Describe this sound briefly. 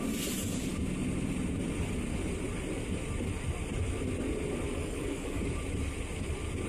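Eastern Railway EMU local train running through a level crossing without stopping: a steady rumble and rattle of the coaches on the track.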